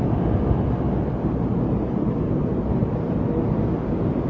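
Steady low rumble with a faint hiss: the room's background noise, with no distinct events.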